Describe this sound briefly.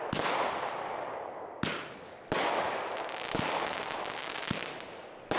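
Great Grizzly 'Utopia' 350-gram, 16-shot firework cake firing.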